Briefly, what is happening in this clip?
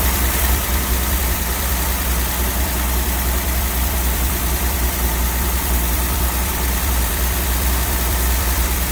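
Dodge A100's slant-six engine idling steadily on its freshly rebuilt Carter BBS carburetor, air cleaner off.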